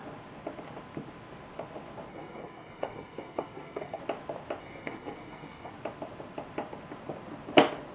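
Small irregular clicks and taps of a screwdriver turning the screws that hold an Atari 410 cassette recorder's circuit board to its mounting posts, with one sharp knock about seven and a half seconds in.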